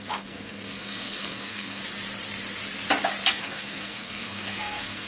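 Spice paste sizzling and frying in a wok as diced tomatoes are tipped in and stirred, with a few light knocks of a spoon about three seconds in.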